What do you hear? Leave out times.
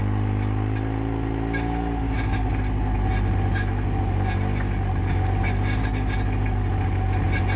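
Side-by-side UTV engine running at low trail speed, its pitch stepping up and down with the throttle.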